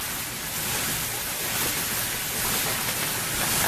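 Sausage, onions and red peppers sizzling on a Blue Rhino 36-inch flat-top griddle, a steady hiss, with a short louder burst of noise near the end.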